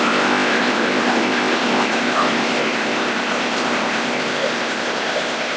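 Lionel model train running on the layout's track, a steady even rushing noise.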